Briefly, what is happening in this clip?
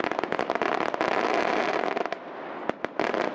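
Aerial firework shells bursting in a fast, dense run of loud bangs and crackling reports.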